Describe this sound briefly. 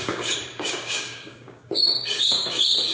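Feet stepping and shuffling on a hardwood floor during shadowboxing footwork: a run of quick, irregular taps and brief high squeaks.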